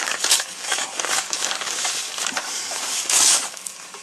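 Newspaper crinkling and rustling as a large fish lying on it is lifted and shifted, in irregular crackly strokes. There is a louder crinkle about three and a half seconds in.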